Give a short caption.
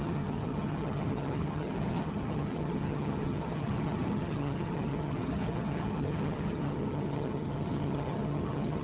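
Steady cabin noise of an Airbus A350-900 taxiing after landing: its Rolls-Royce Trent XWB engines at idle and the cabin air conditioning make a low, even rumble with a faint steady hum.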